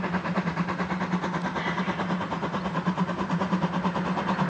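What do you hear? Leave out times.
Narrow-gauge steam train running past with its coaches, a steady low rumble of wheels on the rails with clicking over rail joints.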